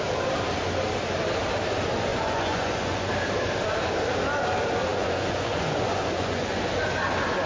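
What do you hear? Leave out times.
Ambience of a large indoor arena.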